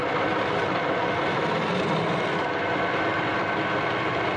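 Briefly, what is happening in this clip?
Wood lathe running steadily, its motor giving a constant hum, while a hand-held turning chisel cuts and scrapes the spinning wooden spindle.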